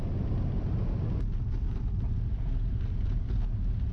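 A vehicle driving along a road: a steady, low engine and road-noise rumble that cuts off suddenly near the end.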